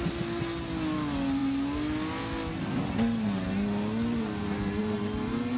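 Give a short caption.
Stock-car engines racing on a dirt track, their pitch repeatedly rising and falling as the drivers rev and lift through the corners, one car passing close by.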